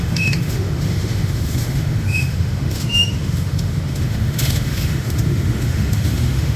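Open-air market ambience dominated by a steady low rumble, with a few short high chirps or squeaks and faint clicks scattered through it.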